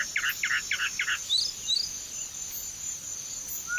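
Forest ambience: a bird calls a quick series of about six notes, then two short high chirps, over a steady high-pitched insect buzz.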